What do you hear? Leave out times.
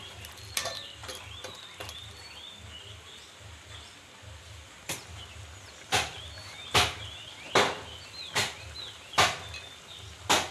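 A metal spatula scraping and knocking against a large metal pan as chicken curry is stirred, over the sizzle of the frying curry.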